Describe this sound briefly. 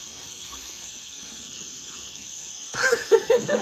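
Steady high-pitched drone of insects.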